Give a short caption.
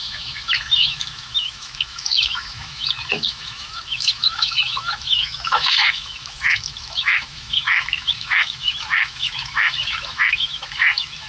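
Wild birds calling, waterfowl among them: many short calls overlapping.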